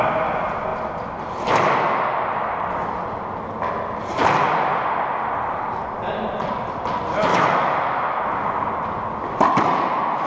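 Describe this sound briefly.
Racquetball play in an enclosed court: the ball cracks off racquets and smacks the walls and floor at irregular intervals, each hit echoing around the court.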